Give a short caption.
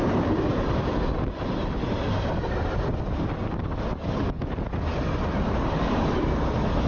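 Freight train cars rolling past at track speed close by: a loud, steady rumble and clatter of steel wheels on the rails.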